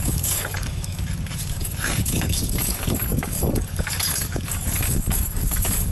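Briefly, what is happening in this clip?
Blocklaying work: repeated knocks, taps and scrapes of steel trowels on concrete blocks and mortar, over a steady low hum.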